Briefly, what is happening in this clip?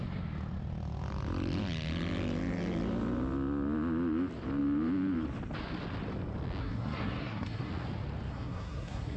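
Motocross bike engine heard onboard, revving up and down as the throttle is opened and shut over and over through the lap.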